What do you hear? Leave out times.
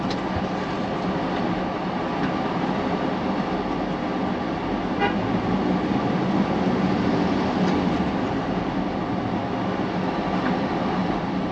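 Steady road traffic noise heard while driving, engines and tyres running continuously, with a vehicle horn tooting briefly.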